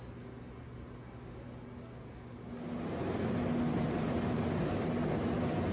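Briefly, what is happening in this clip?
Steady mechanical drone with a low hum.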